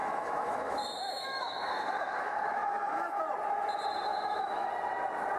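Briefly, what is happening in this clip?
Water polo spectators shouting and cheering without pause, many voices overlapping.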